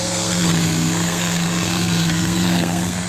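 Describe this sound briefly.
Gas string trimmer engine revved up and down a few times.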